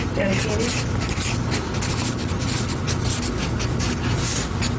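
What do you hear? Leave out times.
Marker writing on a flip-chart pad: a faint, irregular run of quick scratchy strokes as words are written out.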